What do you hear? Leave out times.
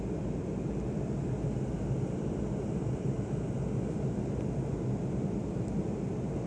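Steady airliner cabin noise during the climb after takeoff: an even, unbroken rush of engine and airflow noise heard from inside the cabin, mostly low in pitch.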